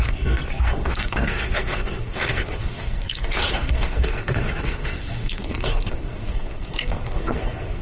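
A person chewing food close to the microphone, in irregular mouth sounds, while eating rice and curry by hand from a steel plate, fingers working the food against the plate.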